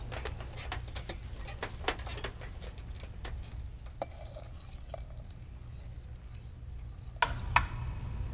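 A knife cutting through a sheet of sponge cake on a wire cooling rack, with small clicks and scrapes of the blade against the rack, then two sharper clicks about seven and a half seconds in, over a low steady hum.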